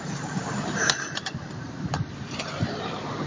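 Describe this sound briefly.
Stuttgart Stadtbahn light-rail train running in toward the platform with a steady low rumble.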